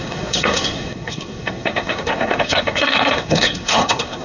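Small metal parts and a chrome wire rack being handled: light clicks and taps, a short rattle about three seconds in and a sharper click near four seconds, as knurled screw nuts are fitted onto the rack's bracket.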